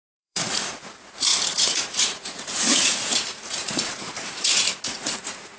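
Taped cardboard shipping box being cut open and its flaps pulled back: irregular scraping, cutting and crinkling noises starting about half a second in, with a few louder strokes.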